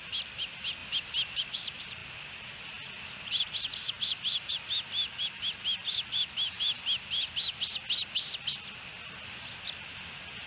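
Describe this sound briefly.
Osprey calling.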